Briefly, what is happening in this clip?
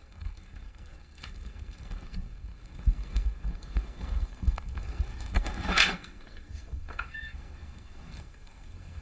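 Manual caulk gun being squeezed along a window sill: scattered light clicks and clacks of the trigger, plunger rod and tube against the metal frame, a handful spread over the span, over a low rumble.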